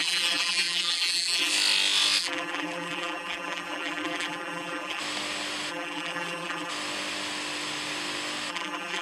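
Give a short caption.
Polishing wheel on a bench polishing motor.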